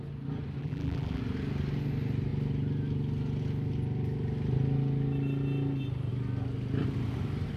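Road traffic passing at close range: the engines of a light truck and motorcycles run with a steady low hum that grows louder for a moment about five seconds in. A short knock comes near the end.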